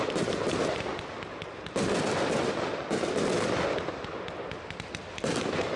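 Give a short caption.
Vulcan 1.3G 100-shot Pyro Fantasy firework cake firing.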